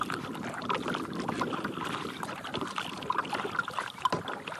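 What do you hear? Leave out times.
Water splashing and lapping against a kayak's hull as it moves across a lake, steady throughout, with many small clicks and knocks.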